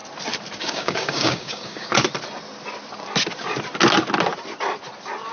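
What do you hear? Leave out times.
Footsteps and rustling on grass and dirt: scattered short knocks and scuffs.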